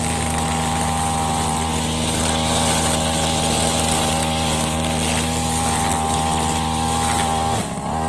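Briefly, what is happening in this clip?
Petrol brush cutter with a nylon trimmer line running at high revs as it cuts short grass.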